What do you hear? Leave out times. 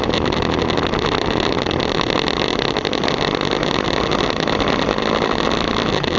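Sport motorcycle engine running at a fairly steady pace, its pitch shifting only gently, under a heavy rush of wind noise on the camera microphone.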